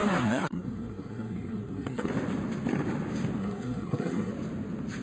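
Crowd applause and cheering that cuts off abruptly less than a second in. Then a tennis rally: the ball struck by rackets with a sharp pop about once a second over low crowd noise.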